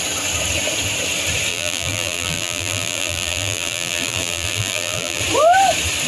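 Waterfall pouring into a river pool: a steady, continuous rush of falling water. About five and a half seconds in, a short vocal cry rises and falls in pitch over it.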